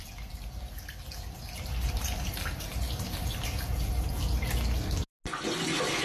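Water in a flooded bathroom floor trap, heard as a low rumble with scattered small drips and splashes. After a brief break, a tap runs a steady stream into a plastic bucket with a brighter, even splashing.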